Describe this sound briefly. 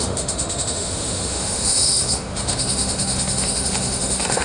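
Cicadas buzzing in the trees.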